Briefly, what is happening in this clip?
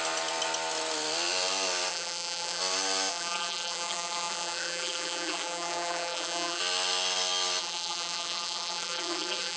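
Pneumatic stone-carving hammer driving a chisel into limestone: a continuous rapid buzzing whose pitch wavers up and down, over a strong hiss.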